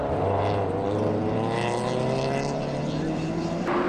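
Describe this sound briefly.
Race car engines, first-generation Mazda MX-5 club racers among them, rev up and down through gear changes as the cars pass, several at once at times. Tyre squeal comes in as cars slide through corners.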